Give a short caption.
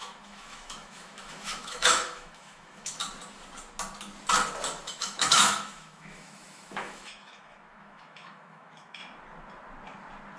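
Hand tools working at an oil burner's electrical connection box: scattered small metallic clicks and knocks.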